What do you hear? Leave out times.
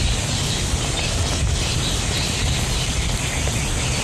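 Wood cooking fire crackling faintly under a simmering wok, over a low steady rumble.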